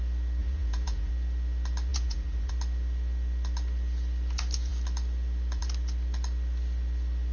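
Irregular clicks of computer keyboard keys and a mouse as CAD commands are typed and points are picked, over a steady low hum.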